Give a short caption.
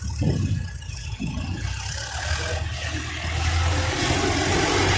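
Front-loader tractor's diesel engine running steadily as it works.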